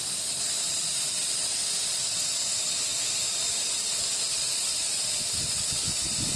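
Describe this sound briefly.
Toy RC quadcopter's small electric motors and propellers running in flight with a steady high-pitched whine.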